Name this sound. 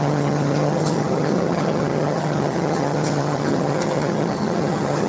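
labeling machine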